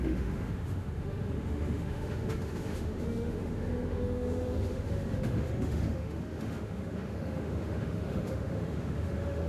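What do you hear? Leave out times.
Bus engine and drivetrain heard from inside the cabin: a steady low rumble with a whine that slowly rises in pitch as the bus gathers speed.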